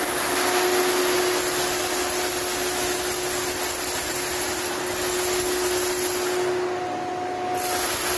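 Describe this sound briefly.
Machinery running steadily.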